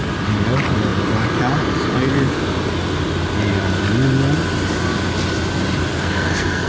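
Steady hum of the electric blower fans that keep inflatable Halloween yard decorations inflated, with a thin constant whine over a low drone. Faint voices come and go in the first half.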